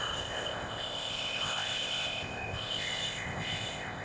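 A steady shrill high-pitched tone, several pitches sounding together, over the noise of a crowd. It sets in at the start and thins out near the end.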